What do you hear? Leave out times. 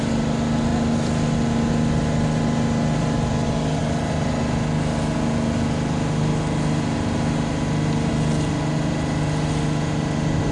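A tour boat's engine running steadily underway, heard from on board: an even, unchanging drone.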